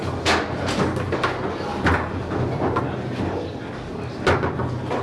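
Table football being played: sharp, irregular knocks of the ball struck by the plastic players and hitting the table walls, with the metal rods clacking and rattling between shots. Background chatter runs underneath.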